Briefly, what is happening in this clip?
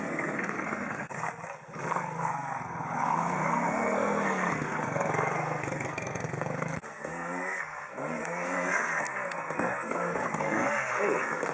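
Classic trials motorcycle engines revving at low speed over rocks.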